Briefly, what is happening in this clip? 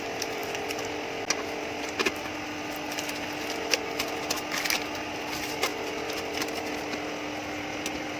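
Scattered light clicks and taps of hard plastic and sheet-metal fan parts being handled and fitted together by hand.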